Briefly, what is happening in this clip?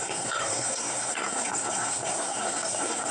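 Sugar syrup at a rolling boil in an uncovered stainless steel pot, with rasgulla balls cooking in it: steady crackly bubbling.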